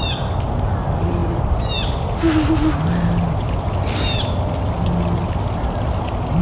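Wild birds calling: small groups of short, falling chirps every couple of seconds, with a few brief low hoot-like notes, over a steady low rumble.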